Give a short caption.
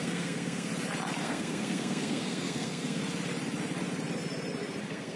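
A small engine running steadily with a fast, even pulse.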